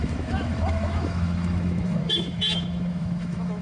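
Ferrari LaFerrari's V12 engine running steadily at low revs as the car pulls away slowly. Two short high-pitched toots come about two and a half seconds in.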